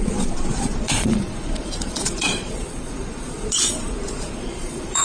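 A metal spoon stirring thick fermented rice batter in a stainless steel vessel, scraping along the bottom and sides, with about five sharp clinks against the steel, two of them ringing briefly.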